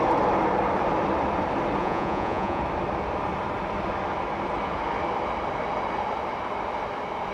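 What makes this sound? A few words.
freight train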